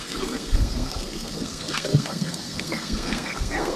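Water sloshing and trickling, with scattered small splashes and gurgles.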